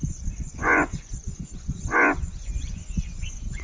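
Indian bullfrog (Rana tigrina) calling: two short, low, lowing croaks about a second apart, the first about a second in and the second a little past two seconds. It is a rival call, used to drive another frog away.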